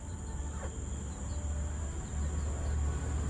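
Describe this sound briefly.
Caged Javan myna (jalak kebo) calling.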